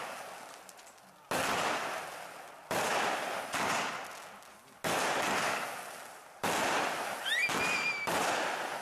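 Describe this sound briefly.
Weco Power Punch 36-shot firework battery firing.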